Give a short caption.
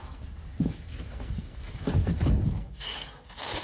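Handling noises on a van floor: a few dull thumps and knocks as materials are moved.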